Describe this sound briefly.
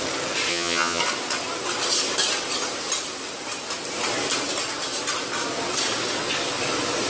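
Hoi tod (crispy mussel omelette) sizzling in oil on a large flat griddle, with metal spatulas scraping and clinking against the griddle as the cooks toss and turn it.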